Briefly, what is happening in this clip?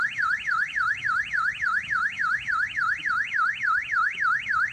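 A thump.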